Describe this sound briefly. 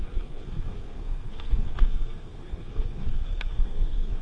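Mountain bike rolling fast down a dirt singletrack.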